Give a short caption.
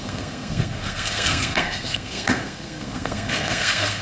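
A stack of Magic: The Gathering trading cards handled one by one: soft swishes of card sliding over card, with sharp clicks and taps as each card is moved to the back of the stack, about eight or nine in all.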